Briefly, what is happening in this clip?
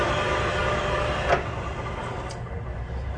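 Valve seat machine spindle turning a counterbore cutter in a cylinder head's valve seat pocket, a steady machine hum with several held tones.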